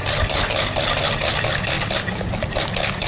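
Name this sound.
whisk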